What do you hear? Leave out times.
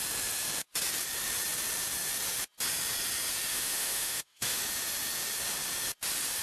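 Pneumatic air hammer chattering against the cast-iron ram of a Bridgeport milling machine, chipping off the old paint.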